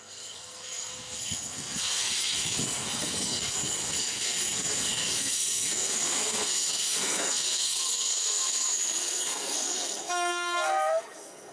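Railway track tamping machine running past along the rails, growing loud as it nears, with a high steady squeal from its wheels. It sounds a two-note horn for about a second near the end.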